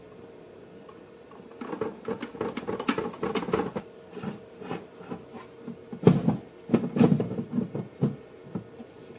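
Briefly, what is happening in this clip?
Handling of a filament dry box: its tinted plastic cover lifted and fitted back and the filament spools inside moved, giving irregular clicks, knocks and rattles with several loud clusters.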